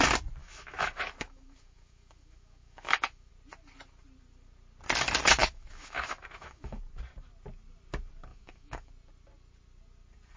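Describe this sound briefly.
A tarot deck being shuffled by hand.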